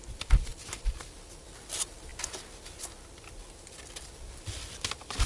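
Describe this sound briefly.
Scattered sharp clicks and taps with light rustling from a laptop's chiclet keyboard, with its metal back plate and plastic frame, being handled and lifted out of the laptop.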